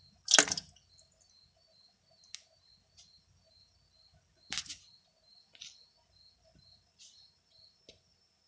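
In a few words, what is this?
chirping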